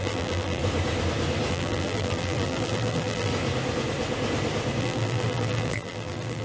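Steady low mechanical rumble from a running machine, with a short click about six seconds in, after which the rumble drops somewhat quieter.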